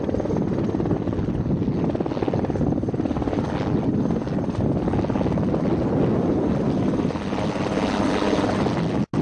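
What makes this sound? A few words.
helicopter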